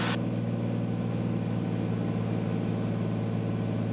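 Cirrus SR22's six-cylinder piston engine and propeller running steadily at low power in the landing flare, heard inside the cabin as an even drone.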